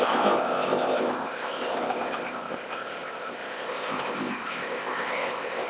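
Indian Railways passenger coaches rolling past on the track, the wheels running over the rails. The sound is loudest at first and eases a little after about a second and a half as the last coach draws away.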